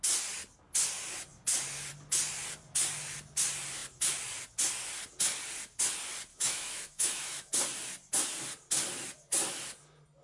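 Gravity-feed compressed-air paint spray gun laying a pass of base coat in short trigger pulls: about sixteen sharp bursts of hiss, roughly one and a half a second, each cutting off as the trigger is released, with a brief pause before the last one.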